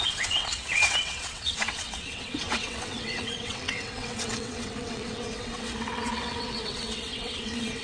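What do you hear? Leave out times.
Burzyan honeybees buzzing around their hive, a steady hum.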